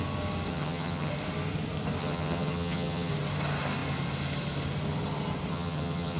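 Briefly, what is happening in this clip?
Fiat Kobelco EX355 crawler excavator running while it digs gravel: a steady diesel engine and hydraulic hum.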